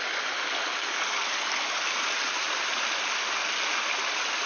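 Shallow water running steadily over stones and the edge of a masonry irrigation-canal intake weir.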